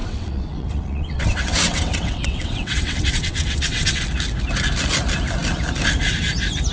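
Seeds dropped by hand pattering onto loose sand, with the fingers brushing the sand: a scratchy rustle made of many small clicks.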